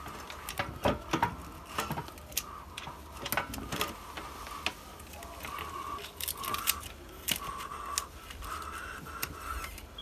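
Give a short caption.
Irregular small clicks and taps of hands and pliers working on the wiring and plastic housing of a halogen oven lid.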